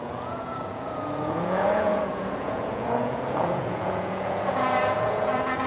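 Fire engine approaching on an emergency run: its engine and siren climb in pitch, and two blasts of its air horn sound near the end.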